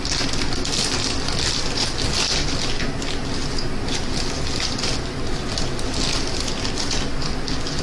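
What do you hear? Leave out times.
Clear plastic bag crinkling and rustling in the hands as it is opened and its contents are pulled out.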